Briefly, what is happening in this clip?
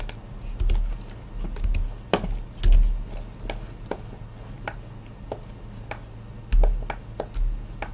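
Computer keyboard and mouse clicking irregularly as someone works at a computer, with a few dull low thumps mixed in.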